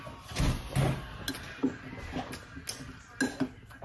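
Metal spoon clinking and scraping against a ceramic bowl while eating, a string of light clicks about every half second, with two louder knocks about half a second and a second in.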